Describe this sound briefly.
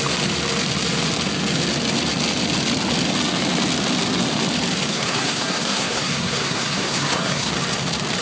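Heavy rain beating on a car's roof and windscreen, with tyre and engine noise, heard from inside the cabin.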